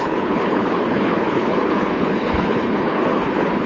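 Steady rushing background noise at an even level, with no clear handling sounds standing out.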